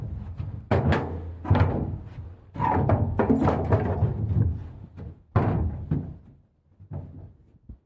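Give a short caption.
Hammer driving a sharpened wooden stake into the ground.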